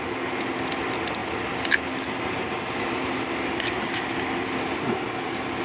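An egg being cracked on a glass mixing bowl and emptied into cornmeal and buttermilk: a few light taps and clicks, the clearest about two seconds in, over a steady low hum.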